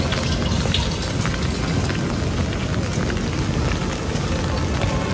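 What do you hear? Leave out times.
Steady rain, with many small drop ticks on an umbrella held overhead.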